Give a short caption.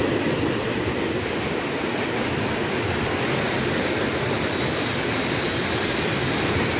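Black Sea surf: waves breaking and washing up a sandy beach in a steady rush.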